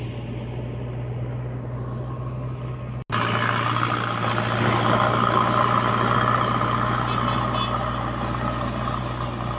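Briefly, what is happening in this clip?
JCB backhoe loader's diesel engine running steadily.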